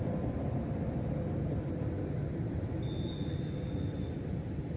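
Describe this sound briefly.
Diesel locomotive hauling passenger coaches past.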